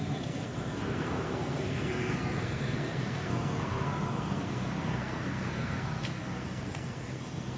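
Steady low rumble of road traffic, a vehicle swelling and fading as it passes.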